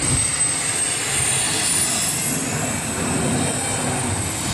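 Race jet boat's engine and water jet running flat out through rapids. A high whine climbs in pitch through the middle and eases back near the end, over a rushing wash of noise.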